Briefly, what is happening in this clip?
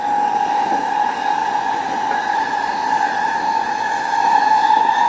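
Toyo Rapid Railway 2000 series electric train running at speed, heard from the driver's cab: steady running noise with a high whine held on one pitch throughout.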